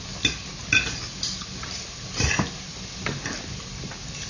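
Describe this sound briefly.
Metal fork clinking and scraping against a plate of rice in scattered short clicks.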